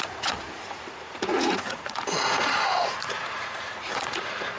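Scattered sharp clicks and knocks with some rustling: hand tools and clothing being handled while reaching over a car's bare metal floor pan.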